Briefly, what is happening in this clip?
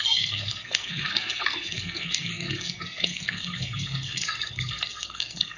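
Thick chicken afritada stew simmering in a pot, with a steady crackle of small bubbles popping at the surface.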